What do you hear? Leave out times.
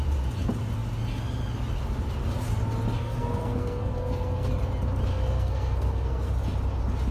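City bus heard from inside the passenger cabin: the engine idles steadily while the bus is stopped.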